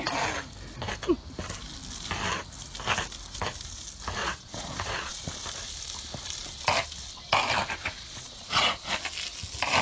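Water hissing from a garden hose spray as horses are hosed down, rising and falling in irregular surges, with the strongest ones about six and a half and eight and a half seconds in.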